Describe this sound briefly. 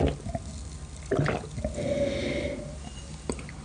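A drink poured from a small aluminium bottle into a glass.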